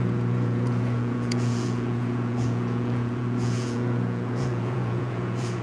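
A laundry machine running with a steady low hum, and a soft swish about once a second.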